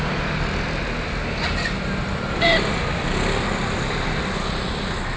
Chengxing Rd., Dongshan Township - walking in the Street
Walking the streets of the town, Morning Market Bazaar, Binaural recordings, Zoom H4n+ Soundman OKM II